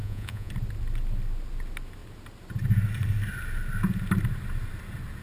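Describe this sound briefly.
Water lapping and sloshing against a stand-up paddleboard's hull as it is paddled along, an uneven low knocking and rumbling with scattered light clicks.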